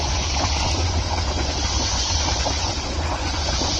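Steady outdoor background noise: an even, high hiss over a low, constant hum, with a few faint ticks.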